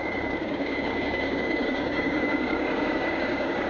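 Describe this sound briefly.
Railway inspection car's engine idling steadily, with a thin high whine over the running.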